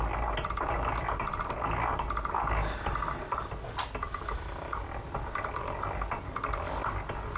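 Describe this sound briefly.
Hand-cranked blacksmith's post drill boring through the flat end of a forged hook.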